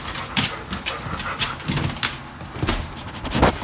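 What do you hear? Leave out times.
Claws and paws of a black Labrador clicking and tapping on a tile floor as she walks slowly, days after TPLO knee surgery, mixed with a person's footsteps in slide sandals. The taps come at an uneven pace.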